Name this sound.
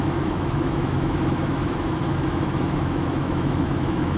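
vehicle engine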